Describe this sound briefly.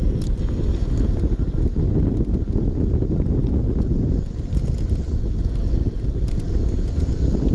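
Heavy wind rumble on the microphone as a mountain bike rolls downhill on a dirt and gravel track, with tyre crunch and scattered clicks and rattles from the bike.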